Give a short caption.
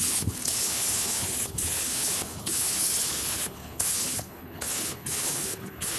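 Gravity-feed compressed-air paint spray gun spraying paint.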